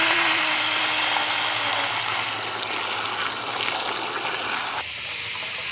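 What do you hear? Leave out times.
Water from a garden hose pouring onto rocks and into a hollow stone fountain column, filling its reservoir.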